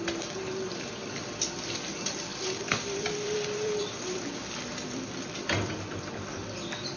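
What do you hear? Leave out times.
Eggs frying in oil in a non-stick wok, a steady sizzle. A few sharp clacks of the wok on the gas burner grate as it is moved and shaken.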